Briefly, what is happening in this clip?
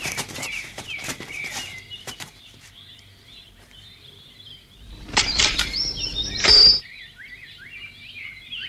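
Birds chirping steadily.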